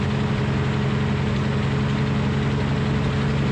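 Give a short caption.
Vintage Frick circular sawmill running loud and steady, its large carbide-tipped circular blade sawing through a basswood log.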